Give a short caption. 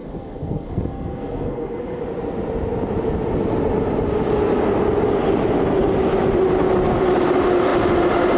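Moscow Metro 81-717/714 'numbered' train arriving at the platform.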